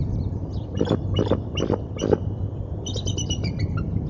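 Geese honking four times about half a second apart, then a bald eagle's quick, high chittering call near the end. Faint songbirds chirp in the background.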